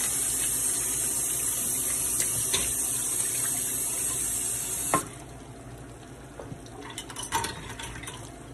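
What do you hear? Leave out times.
Sliced ripe plantains sizzling in hot oil in a frying pan.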